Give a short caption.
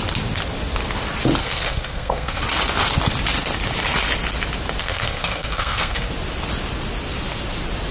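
Thin clear plastic packaging bags crinkling and rustling as hands handle them.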